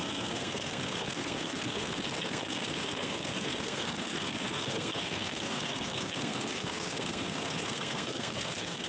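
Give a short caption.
Dense, steady crackling texture of computer-processed ice recordings, sounding like trickling water: sheets of thawing pond ice cracking and breaking, granulated into an electroacoustic sound collage.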